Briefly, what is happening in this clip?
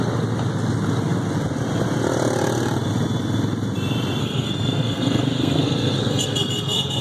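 A crowd of small motorcycles riding together, many engines running at once.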